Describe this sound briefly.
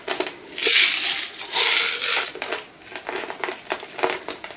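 Dry, crinkly decorative filler being handled and sprinkled by hand onto a canvas.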